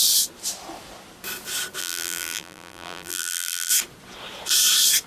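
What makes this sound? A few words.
foam brush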